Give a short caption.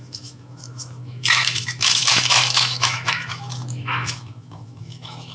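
Butter paper crinkling and rustling under the palms as a ball of maize-flour dough is pressed flat on it.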